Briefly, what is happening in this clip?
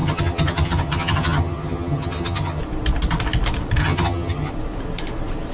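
Typing on a computer keyboard: irregular key clicks, some louder than others.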